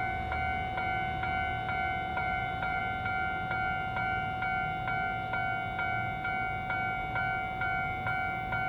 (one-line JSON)
{"title": "龍津路, Houlong Township - Railroad Crossing", "date": "2017-09-19 15:59:00", "description": "Railroad Crossing, The train runs through, Next to the tracks, Traffic sound, Binaural recordings, Zoom H2n MS+XY +Spatial audio", "latitude": "24.61", "longitude": "120.76", "altitude": "7", "timezone": "Asia/Taipei"}